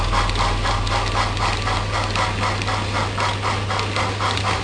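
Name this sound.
model train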